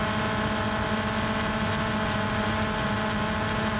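A steady hum with many overtones, even in level throughout.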